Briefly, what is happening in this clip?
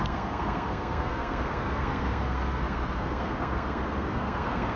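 Steady city street traffic: cars going by with continuous engine and tyre noise and a low engine hum.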